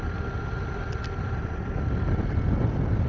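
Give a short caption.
An electric mountainboard rolling on rough asphalt: a steady rumble from its pneumatic tyres, with a thin electric-motor whine that rises and falls in pitch as the speed changes.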